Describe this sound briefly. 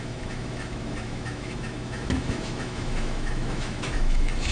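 Hands handling and turning a homemade hard-drive clock device on a table: rubbing and scraping on its casing with a few sharp knocks, over a steady low hum.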